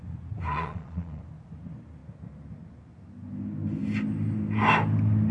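A man's sharp, forced breaths as he strains through heavy kettlebell presses: one about half a second in and two more near the end, over a low steady rumble that grows louder from about halfway.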